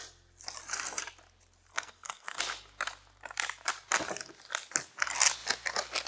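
Paper mailer envelope crinkling and rustling as it is handled and folded by hand to pack an order, in a run of irregular crackles.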